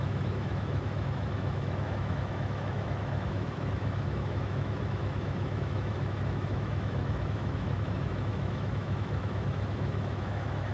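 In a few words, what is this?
truck engine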